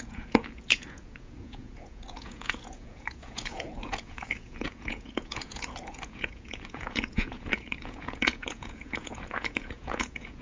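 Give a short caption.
Close-miked chewing of a chewy Korean rice cake (tteok), with many small, irregular clicks and smacks of the mouth.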